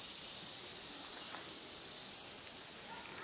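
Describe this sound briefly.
Steady high-pitched trilling of insects in the forest canopy, with a few faint clicks and rustles of footsteps in leaf litter.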